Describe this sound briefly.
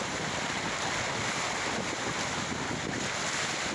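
Water rushing and spraying off a Hurricane 5.9 beach catamaran's hull as it sails fast, with wind buffeting the microphone in uneven gusts.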